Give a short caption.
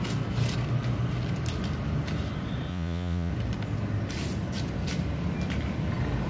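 Steady low hum of street traffic, with scattered sharp clicks and light scrapes over it.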